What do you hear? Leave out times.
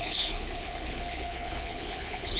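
Songbird chirping.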